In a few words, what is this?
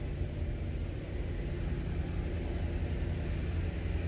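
truck engine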